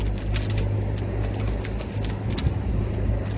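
A 3x3 speed cube being turned rapidly by hand, a fast run of sharp plastic clicks from its layers, over a steady low hum.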